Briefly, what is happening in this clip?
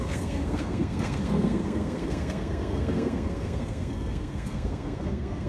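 Railway passenger coaches rolling past close by: a steady low rumble of wheels on the rails, with scattered clicks as the wheels cross rail joints.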